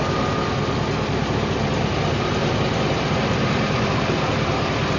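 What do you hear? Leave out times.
A Chevy 5.7 L TBI V8 runs in drive with the truck up on jack stands, turning the driveline and the raised front wheels with four-wheel drive engaged.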